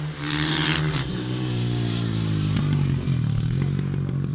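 A motorcycle passing at speed on a racetrack straight, a brief rush of noise as it comes by, then its engine note falls in pitch as it moves away.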